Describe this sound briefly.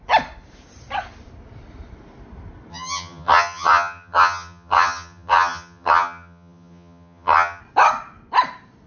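Small Shih Tzu-type dogs barking excitedly in quick runs of short, sharp barks at a hand moving under a blanket.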